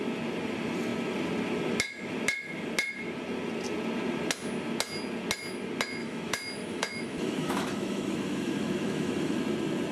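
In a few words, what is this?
hammer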